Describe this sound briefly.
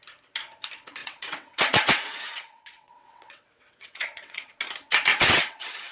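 Cordless impact driver running in short rattling bursts against a steel loading ramp, with the motor's whine under the hammering.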